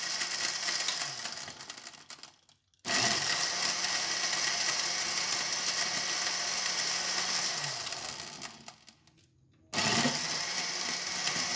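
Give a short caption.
Countertop electric blender running at full speed, blending yogurt, milk and ice into lassi, in three runs.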